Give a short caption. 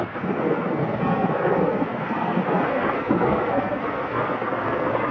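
Sikorsky CH-54A Skycrane heavy-lift helicopter heard from a distance: its twin turbine engines and big rotors give a steady, noisy drone with no clear beat.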